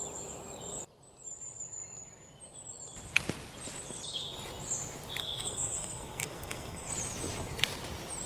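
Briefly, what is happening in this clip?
Small birds chirping and calling in the trees.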